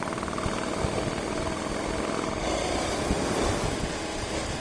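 Motorcycle riding at road speed: steady engine throb mixed with wind and road noise.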